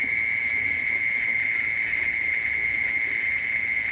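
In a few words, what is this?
hum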